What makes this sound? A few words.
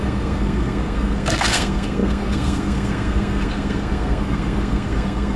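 room hum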